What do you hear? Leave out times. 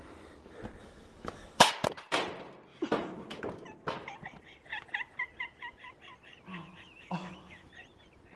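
Footsteps on dirt.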